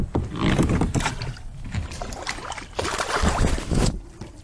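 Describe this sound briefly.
A hooked largemouth bass splashing at the surface while being fought from a kayak.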